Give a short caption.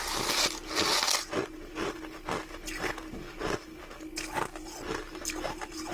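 Close-up crunching and chewing of mouthfuls of icy frozen food, a rapid run of crisp crunches, with a spoon scraping in a plastic tub. A steady low hum runs underneath.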